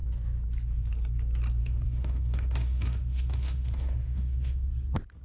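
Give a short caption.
Clatter and scraping from a red steel Pittsburgh floor jack being handled and slid under a car.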